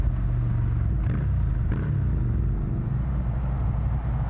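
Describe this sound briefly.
Ducati Scrambler's air-cooled 803 cc L-twin through a Termignoni full-system exhaust, running at low speed.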